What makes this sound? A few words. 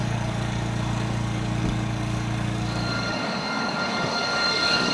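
jet engine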